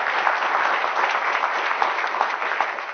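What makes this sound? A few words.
applause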